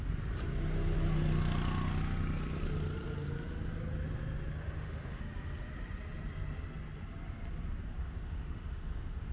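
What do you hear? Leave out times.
Street traffic: a steady rumble of passing motor vehicles.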